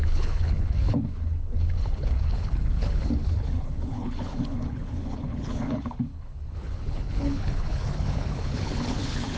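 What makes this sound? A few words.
wind noise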